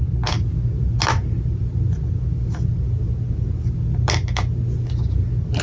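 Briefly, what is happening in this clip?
Scattered light clicks and taps of makeup packaging being handled, about ten in all.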